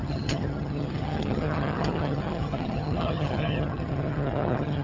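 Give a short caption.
Motorboat engine running at a low, steady idle over water slapping the hull and wind on the microphone.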